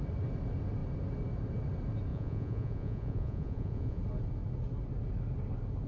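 Steady, loud rumble of an Embraer 190's General Electric CF34-10E turbofans and the airframe, heard in the cockpit as the jet rolls down a wet runway on its takeoff run.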